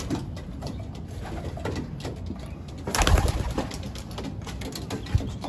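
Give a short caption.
Racing pigeons cooing in the loft, with scattered light clicks and scratches.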